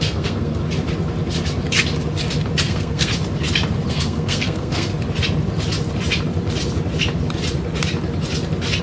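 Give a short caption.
A kitten chewing a small raw fish.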